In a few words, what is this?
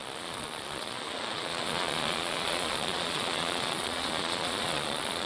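rain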